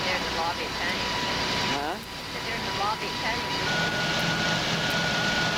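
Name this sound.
fire engine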